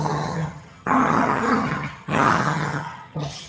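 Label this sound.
dog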